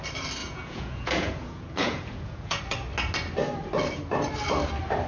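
Steel bricklaying trowel knocking and clinking against hollow clay bricks and scraping mortar as bricks are tapped into place: a few sharp knocks, then a quick run of taps from about halfway, some with a short metallic ring.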